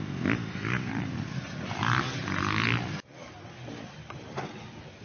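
Several off-road motorcycle engines revving up and easing off as the bikes ride round a dirt-track turn. About three seconds in, the sound cuts abruptly to a quieter, more distant motorcycle engine.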